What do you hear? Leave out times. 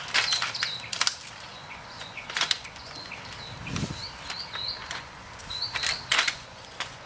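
Irregular clicks and knocks of the Asus G1S laptop's plastic and metal parts as the display is fitted back onto the base. Under them a small bird is chirping.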